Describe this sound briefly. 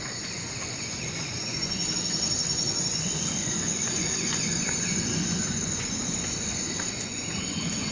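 Forest insect chorus: several steady, high-pitched trilling tones held without a break, over a low, uneven rustle.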